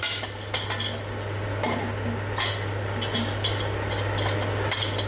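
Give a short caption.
Metal chair-frame tubes clinking and knocking against each other and the tile floor while a metal dining chair is being assembled by hand.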